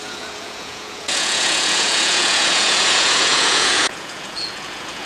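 Loud, steady hiss of steam escaping from a live steam model engine. It starts suddenly about a second in and stops abruptly near the end, over a fainter background hiss.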